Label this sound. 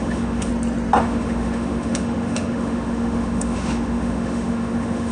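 kitchenware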